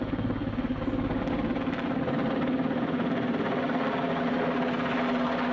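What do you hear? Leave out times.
NH90 military helicopter in flight, its rotor and twin turboshaft engines running loud and steady.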